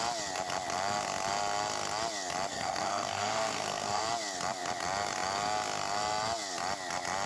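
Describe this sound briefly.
Stihl 070 two-stroke chainsaw running at full throttle, ripping lengthwise along a log. The engine pitch wavers under the load of the cut.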